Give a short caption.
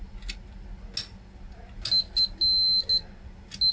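Multimeter continuity buzzer beeping as the probe touches pins that are connected to ground: a couple of faint clicks first.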